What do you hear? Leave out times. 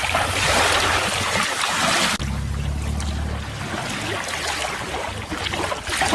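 Shallow water sloshing and splashing around wading legs and a wooden dinghy's hull as the boat is walked in and hauled onto its trailer.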